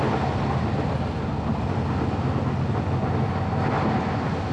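A vehicle on the move: steady engine and road rumble.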